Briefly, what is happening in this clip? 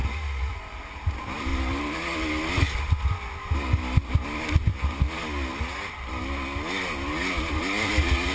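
Off-road motorcycle engine revving up and down under load as the bike climbs a rough trail, its pitch rising and falling continually. Wind noise on the microphone and frequent sharp knocks run along with it.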